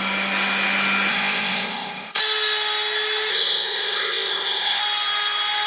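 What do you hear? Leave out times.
A random orbital sander runs steadily on a slatted wood panel.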